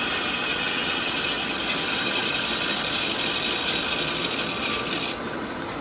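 Battery-powered homopolar motor spinning at high speed, its wire brush rubbing on the spinning tin-can rotor with a steady hissing rattle. About five seconds in the hiss cuts off suddenly as the contact is broken, leaving a quieter whirr of the rotor coasting.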